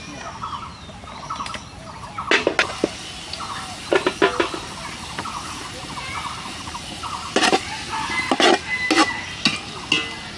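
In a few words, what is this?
ladle and pot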